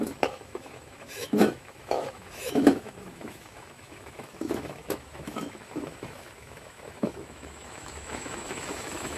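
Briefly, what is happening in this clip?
A metal spatula clinks and scrapes against an aluminium karahi and a steel plate as fried pakoras are lifted out of the oil.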